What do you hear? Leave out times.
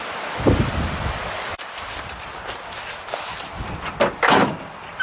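A canvas gear bag rustles and thumps as it is picked up and slung on.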